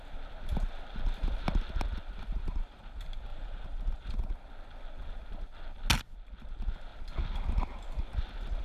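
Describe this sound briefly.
Mountain bike riding over dirt singletrack, heard from a camera mounted on the handlebars: a steady low rumble of wind and trail vibration on the microphone, with frequent sharp knocks and rattles as the bike jolts over bumps.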